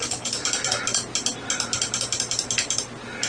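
Rapid, faint clicking of a computer mouse button, about eight clicks a second, repeatedly stepping the letter-spacing control down. It pauses briefly a little after two and a half seconds in, then starts again.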